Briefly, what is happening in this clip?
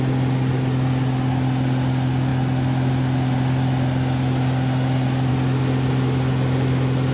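Aerobatic monoplane's piston engine and propeller running steadily at a constant pitch, heard from inside the cockpit along with airflow noise.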